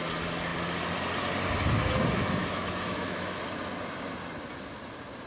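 Car engine and road noise, steady at first, swelling to a peak about halfway through and then slowly fading.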